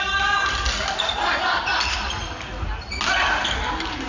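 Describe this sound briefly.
Badminton rackets striking shuttlecocks in rallies, heard as many sharp clicks, together with footsteps and shoes on the wooden court floor, echoing in a large sports hall.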